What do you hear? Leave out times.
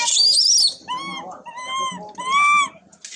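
Infant long-tailed macaque screaming and crying: runs of short, rising-and-falling squeals broken by a few long, shrill screams. This is the distress calling of a baby left by its mother.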